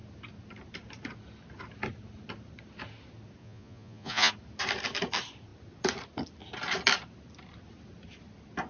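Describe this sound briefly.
Plastic LEGO bricks clicking and clattering as pieces are picked from a loose pile and pressed together onto a brick plate.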